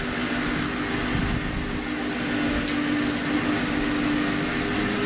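Farm machinery engine running steadily: a low, even hum with a steady tone over a rumble, no change in speed.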